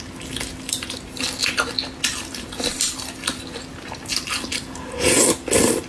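Close-up eating of cooked shrimp: a run of short, crisp crunching clicks from biting and chewing, with a louder bite near the end.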